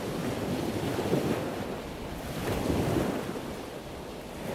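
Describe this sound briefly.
Small waves washing on the shore and wind on the microphone.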